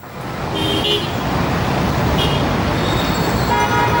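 Street traffic noise with vehicle horns: two short toots about one and two and a half seconds in, then a longer held horn near the end.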